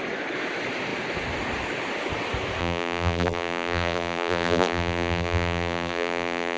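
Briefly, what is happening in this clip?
Shallow river water running steadily over rocks, an even rushing hiss, with a few brief louder noises now and then.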